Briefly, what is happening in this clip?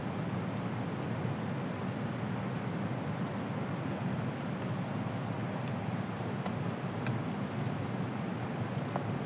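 Steady rushing of a fast-flowing river.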